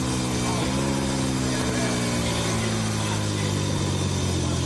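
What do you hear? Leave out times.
Onboard sound of a Ducati Desmosedici MotoGP bike's V4 engine at speed, with wind rushing past the camera.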